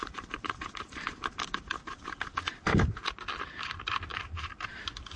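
A screwdriver turning a long chain-adjuster screw out of a chainsaw: a run of small, irregular clicks and scratches, with one louder knock about three seconds in.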